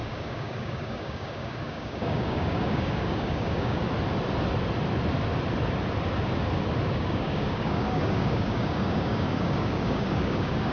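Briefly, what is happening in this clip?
River rapids.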